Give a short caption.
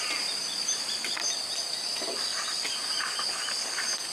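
Night chorus of forest insects: a steady, high-pitched ringing of several overlapping tones that does not let up, with a few faint scattered clicks and calls beneath it.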